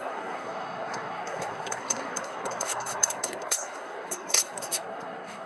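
Metal tools and fittings clinking and jingling as they are handled, a string of sharp clinks, the loudest about two-thirds of the way through, over a steady background hiss.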